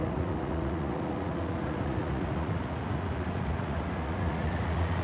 Soundscapes > Urban
A garbage truck collecting garbage in my neighborhood. Various bangs and compressors and idling engine.